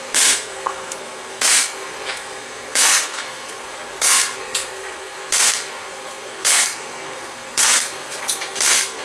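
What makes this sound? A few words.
BB gun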